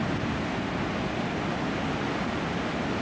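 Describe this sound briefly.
The 56 m Augrabies waterfall on the Gariep River: a big volume of white water plunging over a rock lip into a deep gorge, a loud, steady, even rush.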